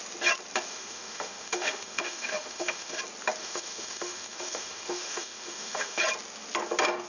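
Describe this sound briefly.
Chopped onion, garlic, ginger and green chillies being sautéed in hot oil in a non-stick frying pan, sizzling steadily. A steel spoon stirs them, scraping and clicking against the pan in bursts.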